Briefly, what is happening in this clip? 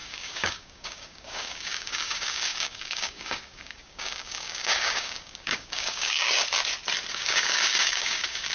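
Plastic bubble wrap crinkling and rustling as it is unwrapped from toy trains by hand, with sharp crackles throughout.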